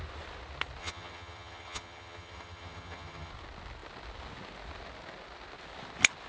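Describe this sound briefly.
Five or so sharp metallic clicks from a small brass lighter being handled to light a cotton-ball tinder for a stainless steel twig stove.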